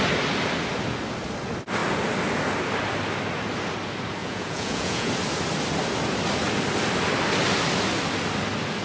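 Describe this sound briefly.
Ocean surf: waves breaking and whitewater washing in a steady rush that swells and eases.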